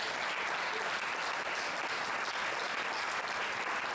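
Audience applause: a steady crowd of people clapping after a talk ends.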